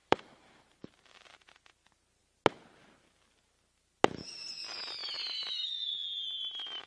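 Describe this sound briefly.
Space Monkey consumer firework going off.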